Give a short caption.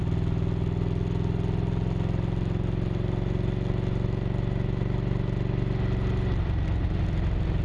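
1998 Harley-Davidson Road Glide's V-twin engine running under way, its pitch stepping and gliding down and back up several times with throttle and gear changes through the curves.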